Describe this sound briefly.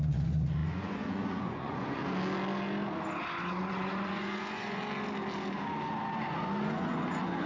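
Car engine revving hard, its note rising and falling again and again.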